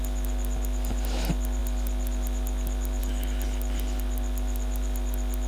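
Steady electrical mains hum in the recording, with faint regular high ticking at about five a second.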